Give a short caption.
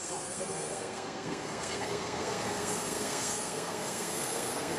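Crowded Tokyo subway train and platform: a steady din of the train and crowd, with passengers' voices and movement.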